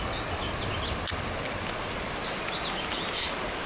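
Sharp metallic clicks from a Glock 19X pistol being handled to clear a first-round jam: one loud click about a second in and a softer one near the end. Steady outdoor background noise runs under them.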